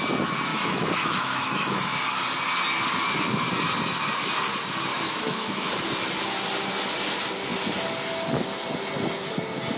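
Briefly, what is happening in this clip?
Large jet aircraft flying low overhead, its engines giving a loud, steady roar.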